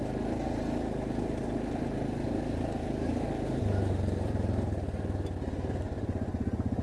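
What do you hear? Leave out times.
ATV engine running while riding down a gravel dirt road, heard close from the machine the camera rides on, its engine note shifting up and down several times with the throttle.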